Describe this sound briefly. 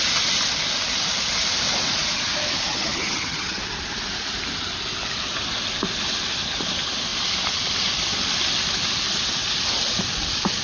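Whole lamb deep-frying in a large pot of hot oil: a steady sizzle. A metal ladle ticks and scrapes against the pot as the lamb is turned.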